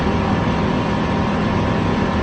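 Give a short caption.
Steady cockpit drone of a light aircraft's turbocharged Rotax 914 engine and propeller at cruise power, about 5,000 rpm.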